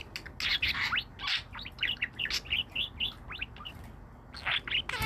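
Budgerigars chirping in short, quick calls. Near the end a budgie bathes in a bowl of water, its wings flapping and splashing.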